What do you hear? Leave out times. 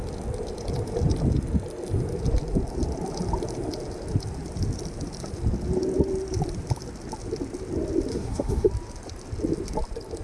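Underwater sound picked up by a submerged camera: a muffled, uneven rumble and churn of moving water.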